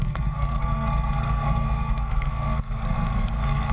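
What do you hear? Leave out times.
Kawasaki Ninja 250's parallel-twin engine running steadily while the bike is ridden.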